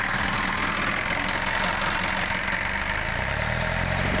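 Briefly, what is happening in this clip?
Isuzu NKR 71 truck's turbocharged diesel engine idling.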